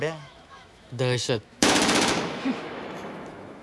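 A sudden, very loud rattling burst of bangs about two seconds in that dies away slowly, startling enough that someone reacts to it as a fright.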